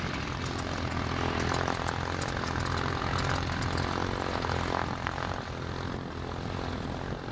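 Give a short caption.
Propeller warbirds' piston engines running as they taxi.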